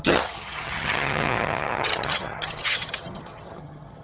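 A scoped hunting rifle fired once while being sighted in: a sharp, loud shot about a quarter second in, its echo rolling away over the next second or so. Around the middle comes a quick run of metallic clicks and clinks as the rifle's action is worked for the next round.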